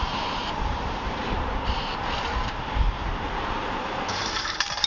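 Car-wash change machine taking a banknote: a steady mechanical whirr, then coins clattering down into its metal change cup in the last second.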